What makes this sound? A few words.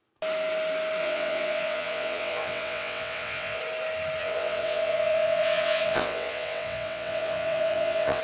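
vacuum cleaner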